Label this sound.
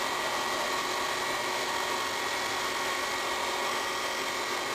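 chop saw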